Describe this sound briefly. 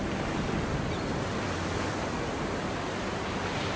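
Large ocean waves breaking.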